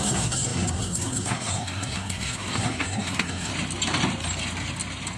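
Tractor engine running steadily while pulling a Jones small square baler at work, with repeated mechanical clattering from the baler as it presses and pushes out rice-straw bales.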